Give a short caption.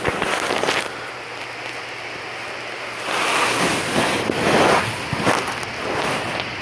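Soft rustling and handling noise close to the microphone, from a hand on a dog's head and fur against bedding.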